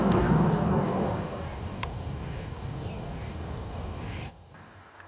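Outdoor rumbling noise that fades over the first two seconds, with two faint clicks and a short faint bird chirp, then cuts off abruptly about four and a half seconds in to a quieter low hum.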